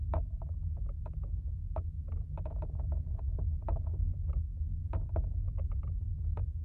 Bluff View Trail Access, Glencoe, Missouri, USA - Bluff Safety Fence
There is access no more to the Bluff View Trail at this point heading west. An orange safety fence blocks the trail. Recording of contact mic attached to plastic fence and geophone attached to rebar fence post.
Missouri, United States